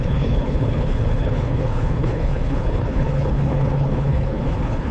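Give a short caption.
Combine harvester running steadily, its engine and machinery making a constant low drone.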